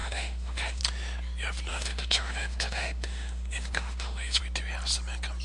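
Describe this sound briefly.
Scattered soft clicks and short rustles from a computer mouse and pen tool being worked at a desk, over a steady low electrical hum.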